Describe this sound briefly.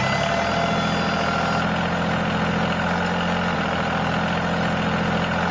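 A steady engine-like drone running throughout, cutting out sharply for an instant several times, with a couple of short rises in pitch.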